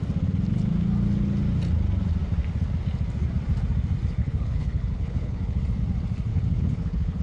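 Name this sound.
road traffic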